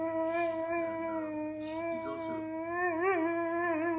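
A dog's long whining howl held on one pitch, wavering briefly about three seconds in and breaking off near the end.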